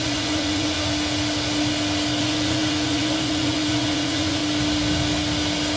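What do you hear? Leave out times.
CNC router spindle running steadily while its bit carves an ornamental relief into a wooden panel: a constant whining hum over the hiss of the bit cutting wood.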